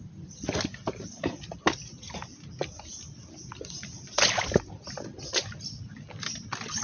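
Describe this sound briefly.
Steps squelching and splashing through a shallow muddy creek, with irregular knocks and rustles as branches and palm fronds are brushed past.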